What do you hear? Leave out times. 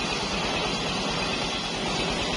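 Band sawmill running steadily while sawing trembesi (rain tree) timber into rafters, a loud, unbroken machine noise.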